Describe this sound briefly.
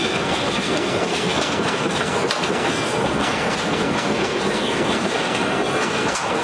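Freight train of boxcars and tank cars rolling past close by: a loud, steady rumble and clatter of steel wheels on the rails.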